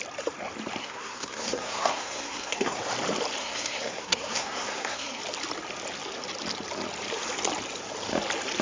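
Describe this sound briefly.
Double-bladed kayak paddle dipping and pulling through river water, with repeated splashes and water dripping and trickling off the blades.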